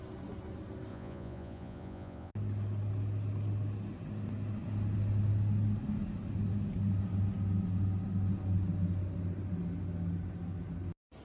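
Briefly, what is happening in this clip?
Outboard-powered boats running at speed past close by, a steady motor drone over the rush of hull spray. The audio is several short clips joined together.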